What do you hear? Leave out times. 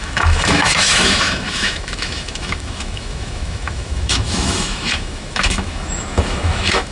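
Origami paper being handled and folded on a tabletop: repeated bursts of rustling as the sheet is slid, lifted and folded in half, with a few sharp clicks and taps as the crease is pressed down.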